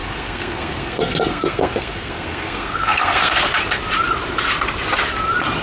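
Stainless steel bowl clanking against rough stones as it is set on a stone-ringed cooking fire: a few sharp knocks about a second in, then a louder clatter around three seconds in. A small bird chirps repeatedly in the background.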